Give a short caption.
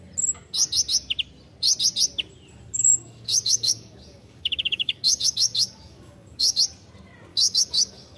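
Copper-throated sunbird (kolibri ninja) singing.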